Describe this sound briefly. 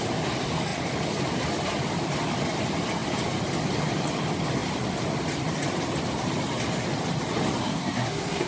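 Heavy summer downpour: a steady rain hiss, with water pouring off a roof edge.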